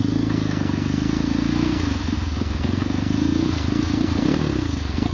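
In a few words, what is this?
motorcycle engine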